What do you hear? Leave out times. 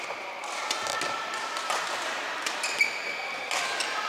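Badminton rally.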